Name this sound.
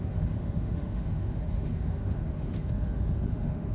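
car interior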